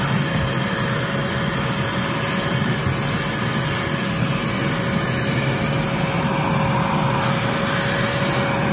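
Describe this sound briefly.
Portable carpet extractor running steadily, its vacuum motor giving a constant whine under the rush of suction as it draws shampoo water out of the car's floor carpet.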